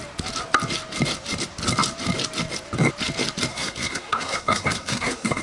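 Stone pestle grinding coriander seeds and garlic on a flat stone grinding slab (Minang batu lado): rapid, irregular scraping strokes with sharp knocks of stone on stone.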